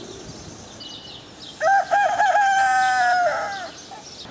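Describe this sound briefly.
Roosters crowing.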